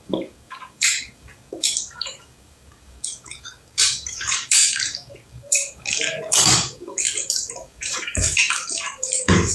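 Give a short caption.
Close-up eating sounds: wet chewing and lip smacks on mouthfuls of rice mixed with dal and curry, with fingers squishing rice on the plate, heard as irregular short crackly clicks.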